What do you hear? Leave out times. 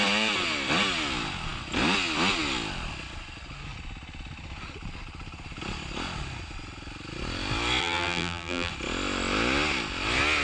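Dirt bike engine heard close up from the rider's seat, revving up and falling back over and over as the bike accelerates and shifts across the track.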